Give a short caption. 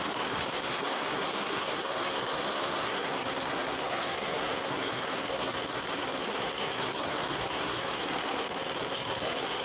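Fishing boats' engines running under a steady wash of sea and wind noise.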